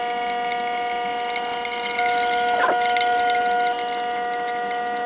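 Oxx Coffeeboxx pod coffee maker brewing into a steel travel mug, played back sped up: a steady whine from the machine with coffee trickling and dripping into the mug, and a single click about two and a half seconds in. The sound stops abruptly shortly before the end.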